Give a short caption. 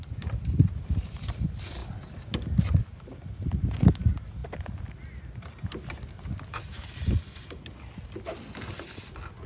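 Handling noise and small knocks as a battery is connected inside an electric RC model plane.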